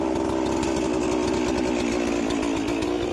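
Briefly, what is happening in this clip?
Two-stroke gas chainsaw being pull-started.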